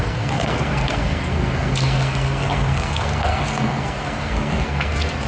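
Someone eating close to the microphone: chewing, with scattered small crunches and clicks, over a low steady hum.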